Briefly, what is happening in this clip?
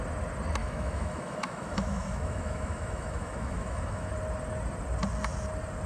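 Low rumble of a twin-engine jet airliner rolling down the runway, heard from afar and mixed with wind on the microphone. Insects keep up a faint steady buzz, and a few sharp clicks stand out.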